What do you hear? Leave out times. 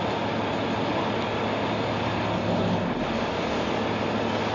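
Mercedes-Benz Citaro C2 city bus engine idling steadily while the bus stands at a stop.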